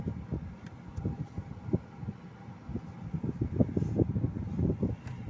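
Car cabin noise: an irregular run of dull, low thumps and rumble, with no clear steady engine note.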